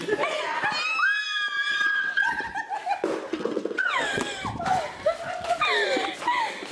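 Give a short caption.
Several people laughing, shrieking and shouting excitedly, with no clear words.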